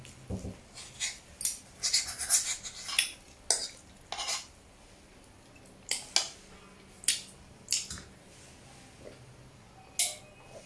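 Metal fork and spoon clinking and scraping against ceramic plates while noodles are eaten: about a dozen sharp, irregular clinks, some in quick clusters.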